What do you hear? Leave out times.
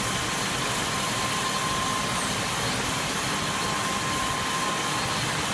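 Manual lathe running and cutting a titanium bar: a steady machining noise.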